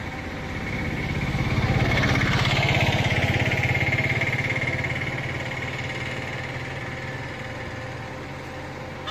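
Indian peafowl giving a run of short, loud, honking calls, about two a second, starting near the end. Before that, a low rumble with a steady high whine swells up, loudest about two seconds in, then fades away.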